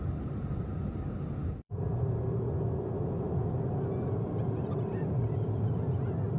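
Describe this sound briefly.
Jet airliner cabin noise at a window seat in flight: a steady roar of engines and rushing air.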